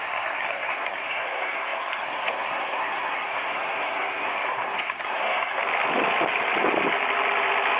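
Small motor of a radio-controlled model boat running steadily as the boat is driven across a pond, getting louder in the last few seconds.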